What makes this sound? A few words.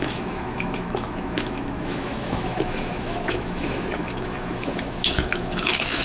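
eating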